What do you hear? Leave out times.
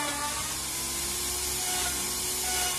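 Handheld electric trim router running and cutting along the edge of a wooden slab: a steady motor whine over the hiss of the bit chewing wood.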